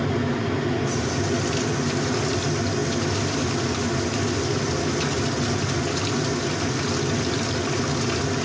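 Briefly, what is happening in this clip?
Water from a kitchen tap running into a bowl while snow peas are swished and rinsed by hand: a steady rush of running water.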